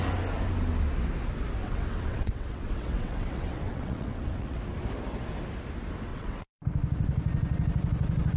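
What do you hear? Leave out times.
Yamaha motorcycle engine running at a low idle.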